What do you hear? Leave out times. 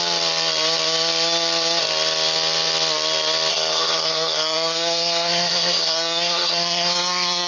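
Gasoline chainsaw running at full throttle while ripping a needle juniper log lengthwise. The engine note is continuous, its pitch wavering slightly as the chain's load in the cut changes.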